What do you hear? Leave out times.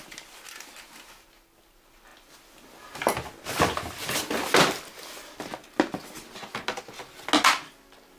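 Knocks and clinks of bottles and other items being shifted about in a cupboard under a kitchen sink. They come in short clusters.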